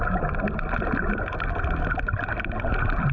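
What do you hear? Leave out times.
Underwater sound picked up by a GoPro in its housing: continuous muffled water noise and gurgling, with a steady hum and uneven low rumbles.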